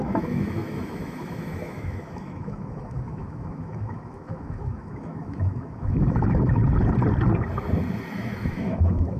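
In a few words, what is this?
scuba bubbles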